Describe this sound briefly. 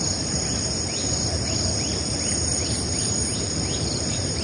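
Chorus of field insects, crickets among them, shrilling steadily at a high pitch in several layered tones.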